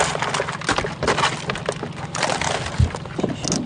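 Live blue crabs being picked through by hand in a wooden crate: an irregular run of hard clicks, cracks and scrapes of shell against shell and against the wood.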